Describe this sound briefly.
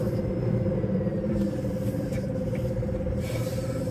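Telehandler's diesel engine running steadily while carrying a load on its buck rake, heard from inside the cab.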